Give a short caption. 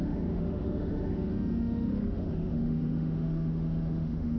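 Nissan RD28 2.8-litre straight-six diesel running hard under race load, heard from inside the stripped cabin; its engine note holds steady pitches that step up and down several times over a constant deep rumble.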